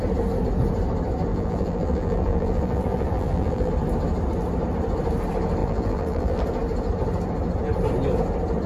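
Inside a ZiU-682G trolleybus under way: a steady low rumble of the moving vehicle, with a faint steady hum riding over it.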